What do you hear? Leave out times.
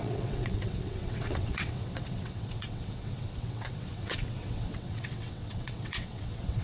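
Scattered light clicks and taps as hands handle and fit parts on a small four-stroke grass-trimmer engine. There are about a dozen of them at uneven intervals, over a faint low hum.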